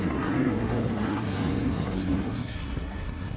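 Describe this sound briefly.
Motocross dirt bike engine being ridden hard round a track, its revs climbing and dropping again and again through gear changes and throttle, with wind noise on the on-board microphone.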